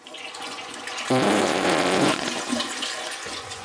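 A loud, wavering fart lasting about a second, starting about a second in. A steady held tone begins near the end.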